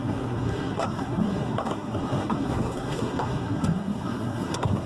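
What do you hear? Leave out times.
A series of sharp metal clanks and knocks as the gas burner assembly of a Bryant rooftop unit's furnace section is handled and slid into place, over a steady background noise.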